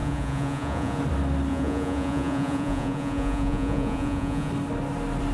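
Claas Jaguar 990 forage harvester running steadily under load while chopping maize, a continuous machine drone with a steady hum over a shifting low rumble.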